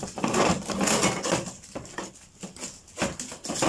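Crumpled aluminium foil crinkling and rustling in a run of short, irregular bursts as toy wrestling figures are handled and tangled in foil 'barbed wire', with small sharp clicks among them.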